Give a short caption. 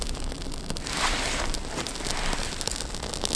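Small kindling fire crackling with irregular sharp snaps as burning tinder and curled wood shavings catch, with rustling as the shavings are pushed onto the flame.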